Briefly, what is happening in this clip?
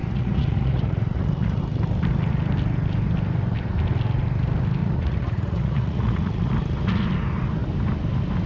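Small motorcycle engines running at road speed with a steady low rumble, as the Honda Monkey and the camera's vehicle ride alongside each other.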